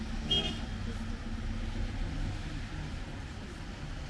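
City road traffic: vehicle engines running steadily, with a short high-pitched sound about half a second in.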